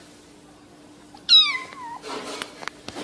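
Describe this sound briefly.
Cat mewing: high calls that fall in pitch, in pairs, with a low steady hum and rustling noise between them.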